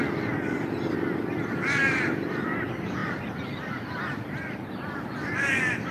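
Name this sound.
crow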